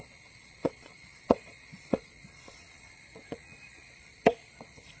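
Maida dough being mixed by hand in a bowl: irregular light taps and slaps, with a few sharper ones.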